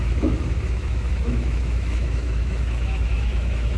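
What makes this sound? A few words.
truck engine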